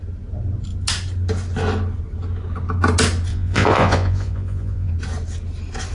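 Fabric scissors snipping through cotton patchwork pieces: a few short, sharp snips, the loudest a little past the middle, followed by lighter handling of the cut fabric.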